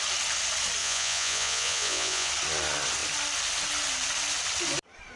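Pork pieces sizzling steadily in hot oil in a wok as they are turned with tongs. The sizzle cuts off abruptly about four and a half seconds in.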